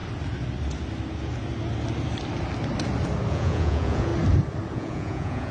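City street traffic: a steady low rumble of vehicles that swells to a peak shortly before the end, then falls away.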